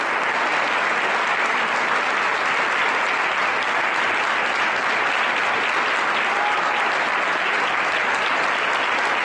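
Steady, sustained applause from a concert audience, with the choir on stage clapping along.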